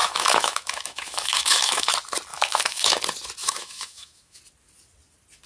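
Wrapper of an Upper Deck hockey card pack being torn open and crinkled by hand, a dense crackle of tearing that stops about four seconds in.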